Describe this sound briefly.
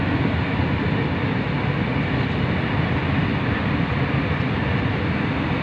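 Steady running noise of a high-speed train in motion, heard from inside the carriage: an even rush with a strong low rumble and no breaks.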